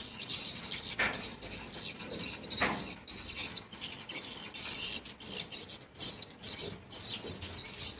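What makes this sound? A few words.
swiftlet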